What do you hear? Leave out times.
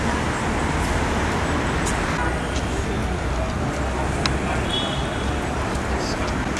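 Outdoor ambience: steady road-traffic noise with a low rumble, scattered small clicks and voices in the background.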